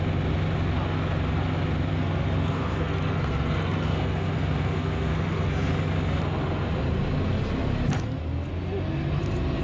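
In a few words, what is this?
bus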